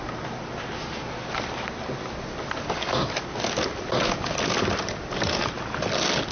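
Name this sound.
plastic bag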